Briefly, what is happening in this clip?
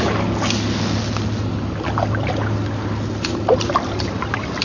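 Tandem kayak under way: paddle strokes and water moving along the hull, with scattered sharp knocks.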